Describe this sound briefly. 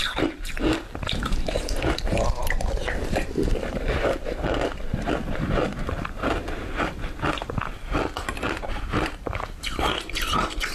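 A person biting and chewing frozen ice balls, close to clip-on microphones: a dense, unbroken run of sharp crunches.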